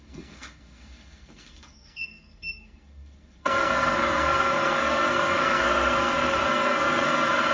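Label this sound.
milling machine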